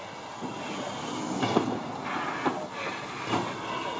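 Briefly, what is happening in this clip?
Small steam tank engine moving slowly past at close range, steam hissing from its open cylinder drain cocks, with a few knocks.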